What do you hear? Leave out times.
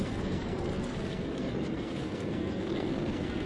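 Propeller aircraft engines running, a dense, steady noise with no break.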